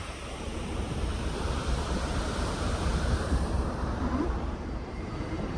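Steady wind rumbling and buffeting on the microphone on a moving ship's open deck, over the rush of the sea.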